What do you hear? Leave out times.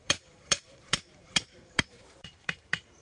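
Bamboo stakes being chopped by hand.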